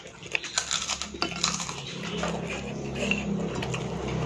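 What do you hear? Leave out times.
Close-up chewing of a mouthful of rice and fried grasshoppers, with many small, quick mouth clicks and smacks.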